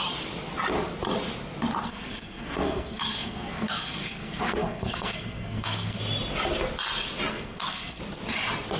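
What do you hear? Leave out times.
Hand mixing flour with ground bathua leaf paste in a stainless steel bowl: fingers rubbing and scraping against the steel, with irregular short clinks from the bowl and the glass bangles on the wrist.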